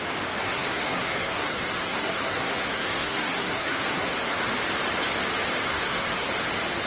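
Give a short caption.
Heavy typhoon downpour: torrential rain falling in an even, unbroken hiss.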